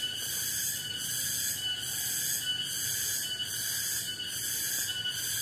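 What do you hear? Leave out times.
Chorus of forest insects.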